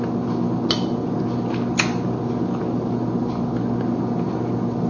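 Metal spoon clicking against a takeout cup of food as it scoops, three sharp clicks: about one and two seconds in, and again near the end, over a faint low hum.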